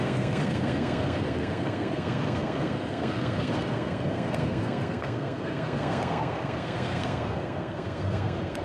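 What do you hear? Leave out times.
A train of empty steel coal cars rolling past close by, the wheels running steadily on the rails with high ringing tones over the rumble.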